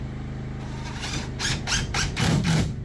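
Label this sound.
cordless drill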